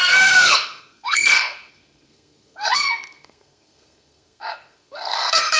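Blue-fronted amazon parrot screaming: five loud screeches separated by short pauses, the first and last the longest.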